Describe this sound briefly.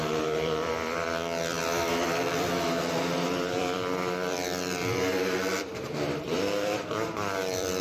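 Motorcycle and small car engines running hard as they circle the wall of a well-of-death drum. The engine pitch holds steady.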